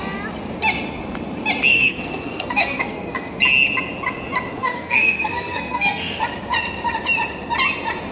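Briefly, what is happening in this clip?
A flock of waterbirds on a lake calling, noisy and loud.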